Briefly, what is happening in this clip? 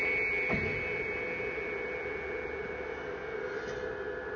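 Saw-blade head on a CNC router's spindle cutting a fibreboard sheet: a steady high whine from the spinning blade and spindle over cutting noise.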